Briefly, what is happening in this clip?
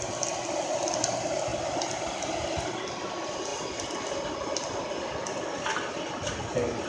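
Hair dryer blowing air into a bucket charcoal furnace, a steady rushing blast with the fire, and a few light clicks and knocks of charcoal and metal tools.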